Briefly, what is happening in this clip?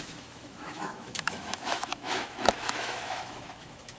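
Raccoon dabbling its front paws in the water of a plastic kiddie pool.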